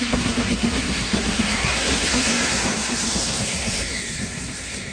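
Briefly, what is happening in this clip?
Two GWR Castle class four-cylinder 4-6-0 steam locomotives, double-heading a passenger train, passing at speed.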